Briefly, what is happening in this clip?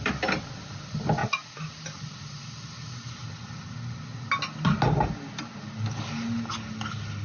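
A curry frying in a pan, sizzling, while a utensil stirs and scrapes through it with frequent sharp clinks against the pan.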